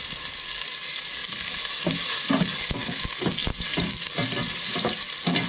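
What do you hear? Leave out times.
Garlic sautéing in hot oil in a pan, sizzling steadily.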